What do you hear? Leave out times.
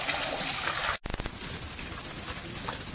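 Insects chirring in a high, steady drone.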